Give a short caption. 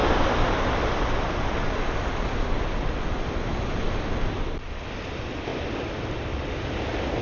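Ocean waves breaking and washing in, with wind rumbling on the microphone.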